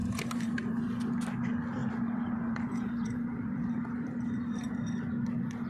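Cat crunching dry kibble from a plate, a few scattered crunches over a steady low hum.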